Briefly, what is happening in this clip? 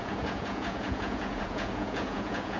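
Steady mechanical hum and hiss with a low steady tone, dotted with faint irregular ticks.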